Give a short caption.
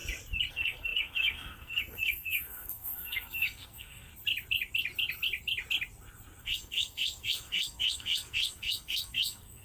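Small birds chirping at dusk: short high chirps repeated in quick runs.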